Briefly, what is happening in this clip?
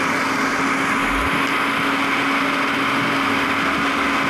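Food processor motor running steadily, with one unchanging hum, blending a chopped herb and jalapeño chimichurri as oil is drizzled in through the feed tube to smooth it out.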